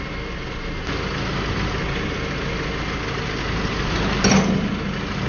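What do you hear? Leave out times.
A heavy engine running steadily.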